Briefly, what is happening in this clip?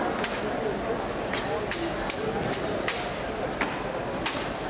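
Sharp slaps and knocks of a drill rifle being caught and struck by hand during exhibition spinning, about a dozen at irregular intervals, over the chatter of a crowd.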